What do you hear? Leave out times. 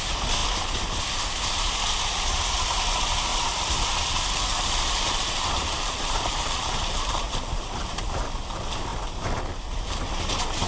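Car driving in the rain: a steady hiss of rain and wet road noise over a low rumble from the car.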